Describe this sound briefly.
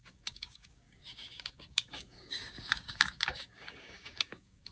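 Irregular light clicks and taps.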